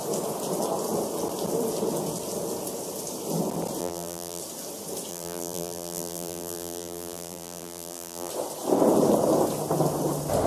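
Steady rain with rumbles of thunder: a louder rumble about eight and a half seconds in, and the sound builds again near the end.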